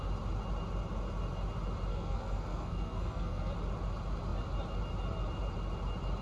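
KamAZ truck's diesel engine running steadily, a low even rumble, with a faint high steady tone that stops about two and a half seconds in and returns about four seconds in.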